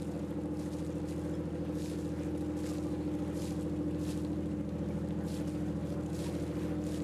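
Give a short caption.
Boat engine running steadily, a constant low drone that does not change in pitch, with irregular soft swishes over it.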